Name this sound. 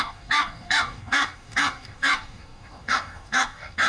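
cattle; geese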